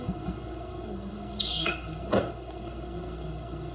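Two sharp clicks about half a second apart, with a brief hiss just before the first, against quiet room tone.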